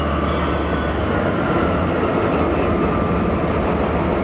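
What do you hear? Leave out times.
Diesel locomotive engine and running gear heard from the driver's cab as the train rolls along.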